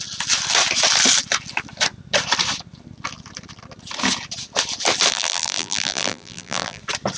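Cardboard mailer being torn open and handled: crackling and rustling of cardboard and the paper packing slip, with light clicks and knocks as the shrink-wrapped DVD case comes out. Loudest in two bouts, about a second in and around five seconds in.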